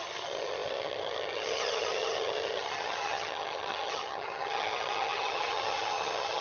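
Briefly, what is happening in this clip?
Huina 580 radio-controlled excavator's electric motors whining in steady spells that start and stop as the arm moves and the upper body swings round, over a constant hiss.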